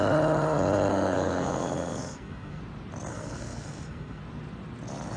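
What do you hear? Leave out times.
A serval growling low and rasping while it holds a piece of raw chicken in its mouth. This is a food-guarding growl.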